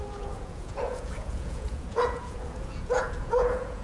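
A dog barking: about four short barks roughly a second apart.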